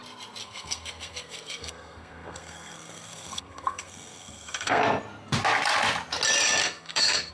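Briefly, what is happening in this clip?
Clatter of hard objects being handled.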